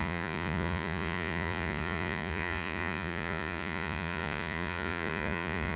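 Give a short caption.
Coal train of hopper wagons rolling past at close range.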